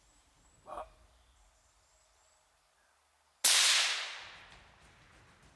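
A single .308 rifle shot, sudden and loud about three and a half seconds in, with an echo that trails off over a second or so: the shot that drops a muntjac doe on the spot.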